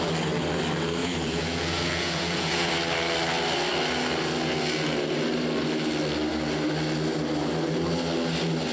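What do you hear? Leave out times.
500 cc single-cylinder speedway motorcycle engines running hard around the track in a steady, loud drone.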